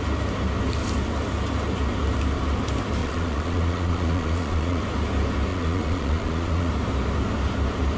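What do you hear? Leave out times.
Restaurant room tone.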